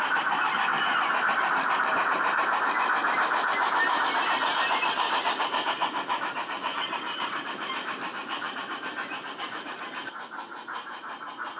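Bachmann USA tank model locomotive's Wheeltappers DCC sound decoder playing rapid, even steam-exhaust chuffs through its onboard speaker. The beats peak a few seconds in, then fade as the train draws away.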